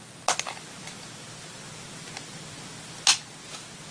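Sharp plastic snaps as a SIM card is pressed out of its credit-card-sized plastic carrier: one snap about half a second in, another about three seconds in, and a quick run of clicks near the end.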